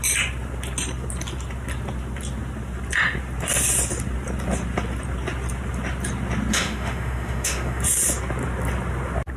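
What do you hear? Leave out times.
Close-miked eating: chewing mouthfuls of rice vermicelli and fried spring roll in dipping sauce, with scattered sharp clicks of metal chopsticks against the bowl, over a low steady hum.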